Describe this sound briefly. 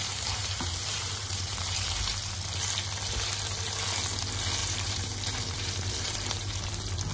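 Rice and toasted orzo sizzling in olive oil in a cast iron pot as they toast before the water goes in, stirred with a wooden spatula that scrapes and ticks against the pot.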